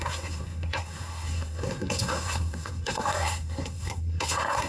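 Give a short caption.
Raw seasoned chicken pieces being stirred and turned with a wooden spatula in a metal pot: wet squishing and shuffling of the meat.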